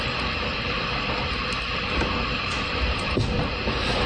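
Steady background hiss and hum of room or recording noise, with a few faint clicks and one sharper click a little past three seconds in.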